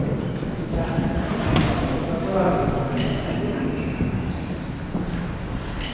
sonic scape while people gather, wooden benches, coughs, snuffle ...